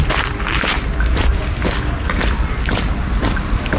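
Footsteps of a person walking on damp asphalt, about two steps a second, over a low steady rumble.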